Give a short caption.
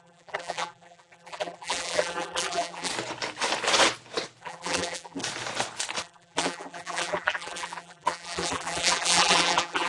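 Plastic packaging and bubble wrap crinkling and rustling in irregular bursts as a mailed package is opened by hand and its contents pulled out.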